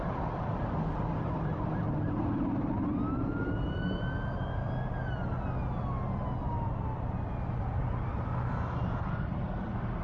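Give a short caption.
Steady road and engine noise inside a car crawling through heavy traffic.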